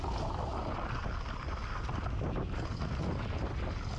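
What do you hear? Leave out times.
Wind buffeting an action camera's microphone as a downhill mountain bike rides fast down a rocky dirt trail. Frequent knocks and rattles from the bike and tyres come through as it hits rocks and bumps.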